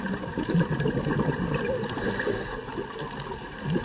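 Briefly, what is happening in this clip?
Underwater sound through a diver's camera: muffled water noise with scuba breathing.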